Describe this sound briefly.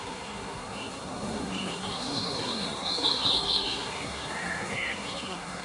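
Several birds chirping and twittering over a steady background of outdoor noise.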